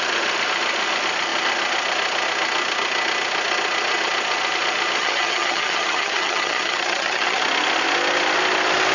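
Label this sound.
train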